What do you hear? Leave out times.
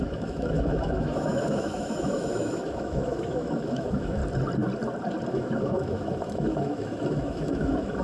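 Underwater ambience picked up by a dive camera's housing: a steady, muffled churning of water.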